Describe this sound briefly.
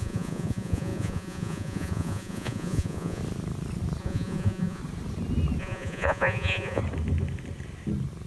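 Domestic cat purring steadily, close to the microphone, while being stroked.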